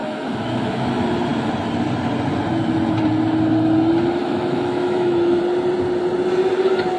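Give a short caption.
Diesel engine of a JCB backhoe loader running under load, its pitch rising and falling as the machine moves and works the bucket.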